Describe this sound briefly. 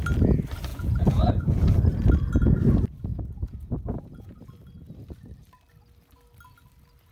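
Livestock moving about a camp, with the clank of a cowbell.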